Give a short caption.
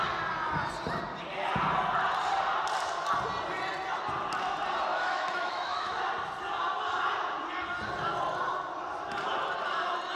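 Nanquan duilian fighters stamping, striking and landing hard on the wushu competition carpet: irregular heavy thuds, some in quick runs, with occasional sharp fighting shouts. All of it sits over the steady noise of a crowd in a large hall.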